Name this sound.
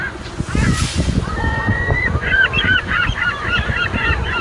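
bird flock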